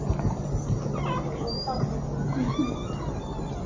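Birds chirping and whistling in short calls over a steady low hum.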